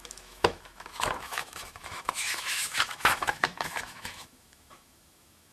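A hardcover paper diary being handled on a desk: a few sharp knocks of the cover against the tabletop, with rustling pages in between, as it is opened and pressed flat. The handling stops after about four seconds.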